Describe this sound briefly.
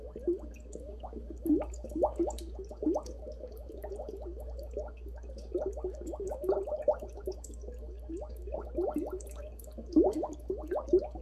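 Dry ice bubbling in toilet bowl water.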